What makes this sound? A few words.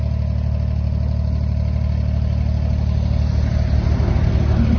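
tractor engine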